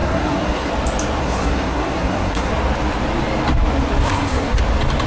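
Scattered soft computer keyboard keystrokes and clicks over a low, steady background hum.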